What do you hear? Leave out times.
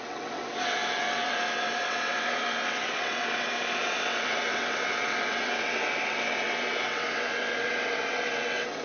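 CNC-converted wood lathe spinning a wooden spindle, with a motor-driven rotary cutter making passes along it: a steady motor whine, broken by spells of harsh rasping as the cutter bites into the wood.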